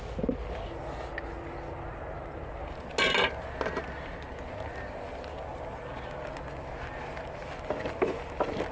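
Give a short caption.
Scattered, irregular sharp knocks and taps of dough being worked on a wooden board, with a knife and rolling pin, over faint background voices.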